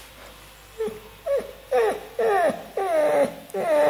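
American Staffordshire terrier whining: a run of about six short, wavering cries starting about a second in. The dog is still groggy from general anaesthesia.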